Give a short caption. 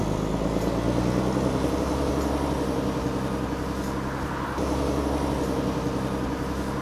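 Motor vehicle engine running steadily.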